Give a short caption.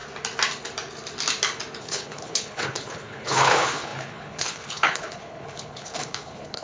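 Crinkling and rustling of a foil supplement sachet and its plastic pouch being handled.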